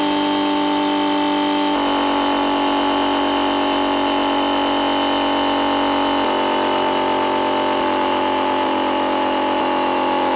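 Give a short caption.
Dometic electric air pump running as it inflates an air tent's beams: a loud, steady motor hum whose pitch shifts in steps several times.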